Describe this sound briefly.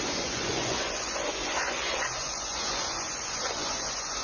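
Pressure washer lance blasting a high-pressure water jet onto a truck's metal sides, fuel tank and side guard: a steady, loud hiss.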